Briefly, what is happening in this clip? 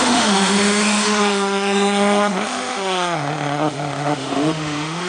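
Rally car's engine at high revs climbing past at racing speed, its pitch stepping down and back up several times as it changes gear.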